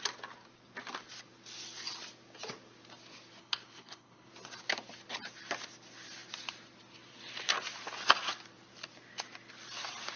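Paper pages of a handmade junk journal rustling and brushing under the fingers as they are handled and turned, in faint irregular rustles.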